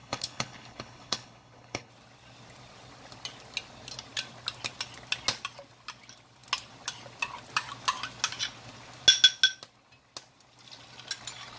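Hot oil in a frying pan crackling and spitting. About nine seconds in, beaten eggs are poured in with a short bright clink, and after a brief lull the eggs crackle and sizzle densely as they start to fry into an omelette.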